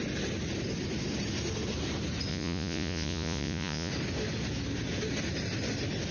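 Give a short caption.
A mixed freight train of boxcars, covered hoppers and tank cars rolling past, its steel wheels running on the rails in a loud, steady noise that holds throughout.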